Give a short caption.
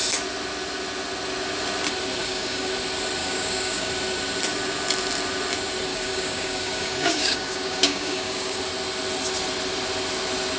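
Welding arc buzzing steadily from a hand-held TIG torch as sheet metal of a motorcycle fuel tank is welded, with a few short clicks and a couple of brief dips.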